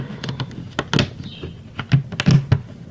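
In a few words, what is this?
Lego bricks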